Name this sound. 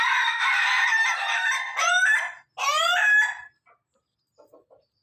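rooster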